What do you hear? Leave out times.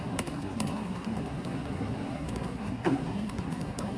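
Dry-erase marker on a whiteboard drawing small circles: a scatter of faint quick ticks and scratches as the tip touches the board, over a low steady room hum.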